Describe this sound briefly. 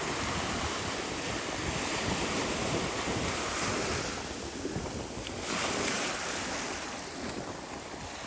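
Wind buffeting the microphone over rushing, splashing sea water, as from a jet ski riding across the sea.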